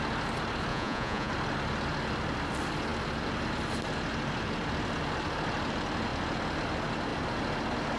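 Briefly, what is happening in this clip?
Road traffic: a steady hum of car tyres and engines.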